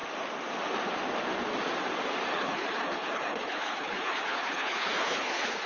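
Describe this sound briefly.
Ocean surf breaking and washing up the beach.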